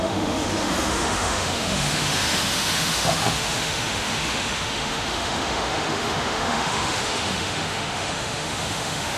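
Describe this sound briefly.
Traffic noise on a wet, slushy street.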